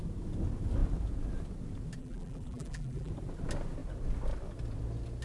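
Car interior noise while driving: a steady low rumble of engine and tyres on the road, with a few faint clicks and rattles.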